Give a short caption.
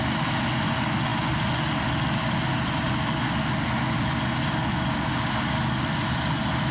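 Claas Dominator 88 SL combine harvester running steadily while threshing rye: its diesel engine and threshing works at a constant working pace.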